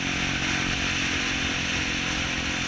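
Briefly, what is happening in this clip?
Honda engine in a BSA Bantam motorcycle running steadily at cruising speed on the move, under a steady rush of wind and road noise.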